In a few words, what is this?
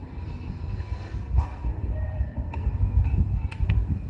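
keypad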